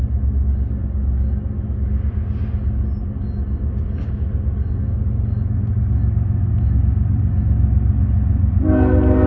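Diesel freight locomotives rumbling steadily, with a single air-horn blast of about a second near the end.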